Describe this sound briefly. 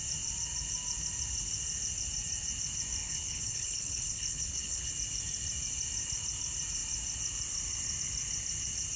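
A chorus of crickets chirping at night: a steady, high, rapidly pulsing trill that goes on without a break, over a soft low background rumble.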